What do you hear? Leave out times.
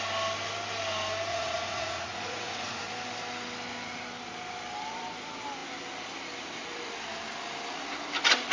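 Caterpillar 312B hydraulic excavator's diesel engine running under load, its pitch rising and falling as the hydraulics work the boom and swing.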